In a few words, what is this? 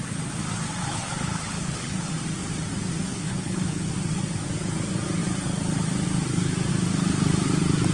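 vehicle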